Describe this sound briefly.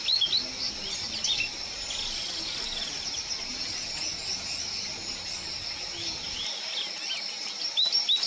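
Many short, high bird chirps in several quick runs, over a steady high-pitched insect drone in the forest background.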